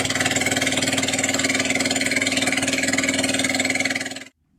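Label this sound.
boat motor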